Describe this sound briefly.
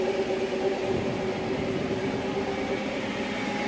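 Pickup truck with a swapped-in 5.3 L LS V8 running with a steady drone.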